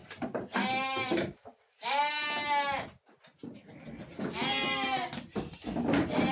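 Batur sheep bleating repeatedly: about five bleats, each under a second long and slightly wavering.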